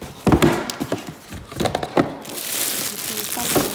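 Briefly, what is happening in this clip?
Rummaging through a cardboard box of packed items: rustling with several knocks and thumps.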